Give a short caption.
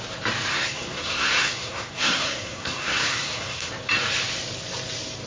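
A small metal spoon clinking against a glass spice jar and a stainless steel platter a few times as seasoning is added. Later, hands mixing and kneading minced meat with breadcrumbs on the steel platter: a run of soft squishing and scraping with small clicks of fingers on the metal.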